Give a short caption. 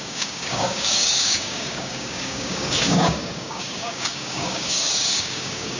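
Automatic pulp-moulding egg tray forming machine running in a steady cycle.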